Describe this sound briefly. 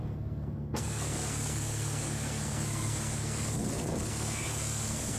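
Motorboat engine running steadily at speed under the rush of its churning wake and wind buffeting the microphone, while towing inflatable tubes.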